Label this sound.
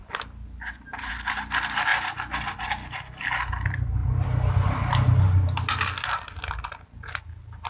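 pebbles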